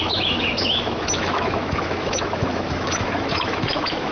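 Woodland ambience: a bird calling in short, falling high chirps during the first second, then scattered light clicks and small water splashes.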